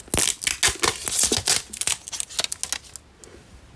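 Close rustling and scratching handling noise right at the microphone: a quick run of irregular scrapes and clicks that stops about three seconds in.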